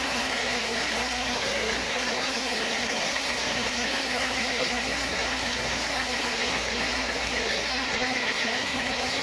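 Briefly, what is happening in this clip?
A large band sawmill running steadily as it saws lengthwise through a log, giving a constant machine hum with a steady high whine.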